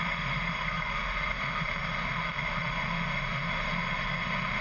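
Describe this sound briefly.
Harley-Davidson Heritage Softail V-twin engine running steadily at a cruise, mixed with wind and road noise on the bike-mounted camera.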